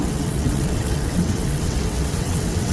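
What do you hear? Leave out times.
Steady rushing noise of a commercial kitchen's cooking line: food frying in a wok on a gas range, stirred with a spatula, under a running extractor hood.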